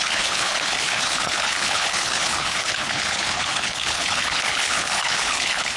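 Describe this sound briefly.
Swimming pool water features running.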